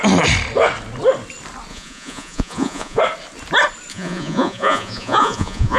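A dog barking repeatedly, about ten short barks at uneven intervals, with a pause of a second or so after the first few.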